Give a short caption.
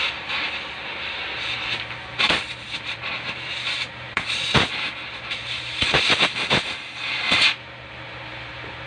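Hammer blows on a car's sheet-steel floor pan during rust patching.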